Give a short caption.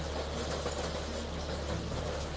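Hail falling hard, a steady, dense hiss and patter of hailstones striking the ground and a tile roof, with a low steady rumble underneath.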